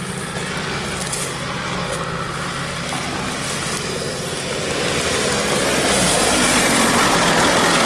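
Nissan Patrol 4x4's engine running as it crawls off-road toward the microphone, growing steadily louder from about halfway through as it comes close and climbs a bank.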